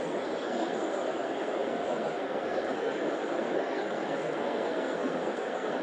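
Steady rushing of a river's fast current flowing past the bank.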